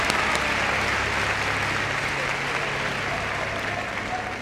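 Audience applauding, the applause slowly dying away.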